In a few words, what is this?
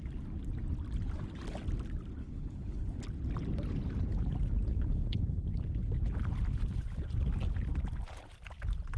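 wind, water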